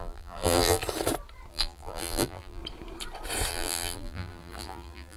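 Close-miked mouth sounds of a person eating spicy braised fish: biting and chewing, in three noisy bursts.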